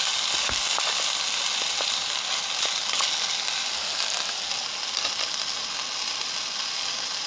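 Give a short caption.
Steak and rice sizzling in a frying pan on a gas camping stove.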